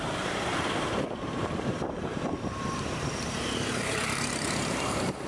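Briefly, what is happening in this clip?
Riding on a moving motorcycle in city traffic: steady wind rush on the microphone over the motorcycle's running engine and the passing traffic.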